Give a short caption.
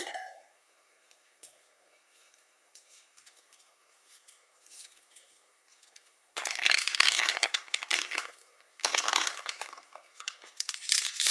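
Kitchen food-preparation noises: several bursts of handling as ingredients and a packet are dealt with at a pot.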